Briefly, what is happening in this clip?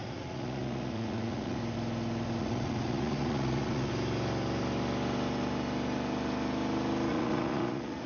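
Engine of a GAZ-66 off-road trial truck working hard under load in deep mud, running loud and steady at high revs.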